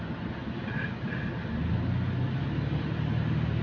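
Car driving on a wet road, heard from inside the cabin: a steady low engine and road drone with tyre hiss, the low hum growing stronger about halfway through.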